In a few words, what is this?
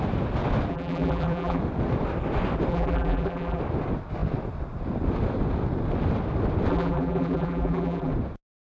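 wind noise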